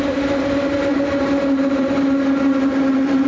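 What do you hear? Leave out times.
Electric freight locomotive passing.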